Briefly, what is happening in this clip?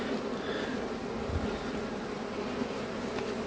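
Honeybees in an opened hive, the colony humming steadily.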